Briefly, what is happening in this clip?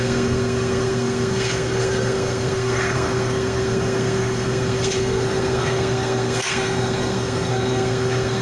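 A few light clicks and knocks as a steel-tube bicycle frame jig and a protractor are handled while the seat tube angle is set.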